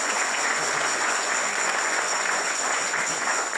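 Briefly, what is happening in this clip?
Audience applauding: loud, dense, steady clapping.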